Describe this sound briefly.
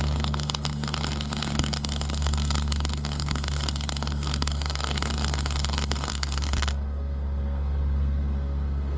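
Flux-core welder laying a bead on stainless steel exhaust pipe.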